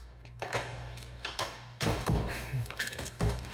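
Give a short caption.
Clicks and knocks of a wooden door's brass lock and knob being worked.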